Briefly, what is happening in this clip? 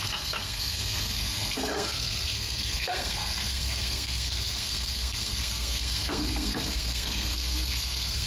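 Marinated chicken pieces deep-frying in very hot oil in a wok, a steady sizzle that goes on without a break.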